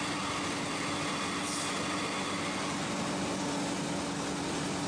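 HPR CM5000 VD vertical form-fill-seal packing machine with an auger filler running steadily in production, bagging 100 g packs of Turkish coffee at 85 packs a minute: a steady machine hum over a mechanical din, with a brief hiss about two seconds in.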